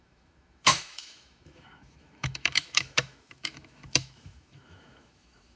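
A .25 calibre Rapid Air Weapons air rifle fires one shot about a second in, a sharp crack with a short ring. A second and a half later comes a quick run of about eight sharp clicks and clacks.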